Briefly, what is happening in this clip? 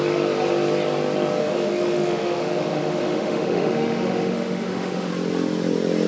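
A motor vehicle engine running steadily, its pitch shifting slowly.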